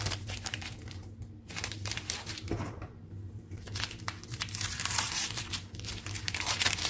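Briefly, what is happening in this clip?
Plastic wrapper of a packet of Spring Home spring roll pastry crinkling and tearing as it is opened and peeled back by hand. The crackles come in irregular spells with short pauses, over a faint steady low hum.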